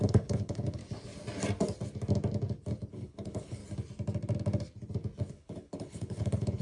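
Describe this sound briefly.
Fingers and nails tapping and scratching fast on a fluffy shag rug, a rapid run of light taps.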